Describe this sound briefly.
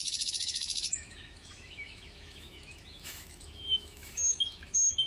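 Birds chirping and singing: short whistled notes and chirps.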